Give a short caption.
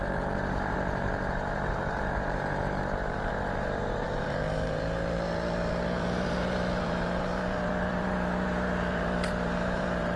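Paramotor engine and propeller running steadily in flight.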